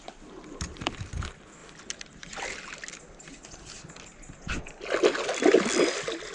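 River water sloshing and splashing around a log in short bursts, loudest about five seconds in, with scattered light clicks and a dull knock earlier.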